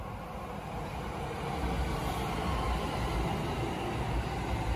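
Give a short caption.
Shin-Keisei Line electric commuter train pulling in and braking, wheels rumbling on the rails.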